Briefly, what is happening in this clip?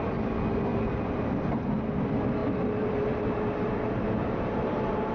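JR 201 series electric train heard from inside its motor car MoHa 200-200: the traction motors whine and climb steadily in pitch as the train gathers speed, over a constant rumble of wheels on rail. This car carries no chopper equipment, so there is no chopper whine.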